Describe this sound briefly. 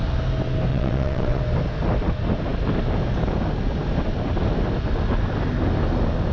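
Sport motorcycle engine running at low speed under light throttle, with steady wind rush on the microphone.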